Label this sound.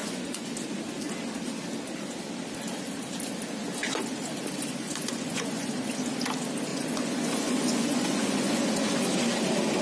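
draining coolant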